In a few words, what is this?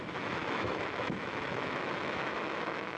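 fireworks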